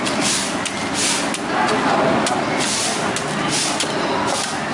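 A large knife repeatedly cutting into the husk of a young green coconut, each stroke a short sharp scrape or knock, about two to three a second. Under it runs a steady hum of street traffic.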